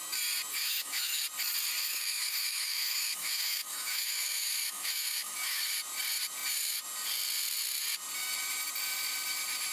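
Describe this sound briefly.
A die grinder spins a cone-shaped carbide burr, cutting into cast aluminum to grind out old weld tacks. It gives a steady high-pitched whine.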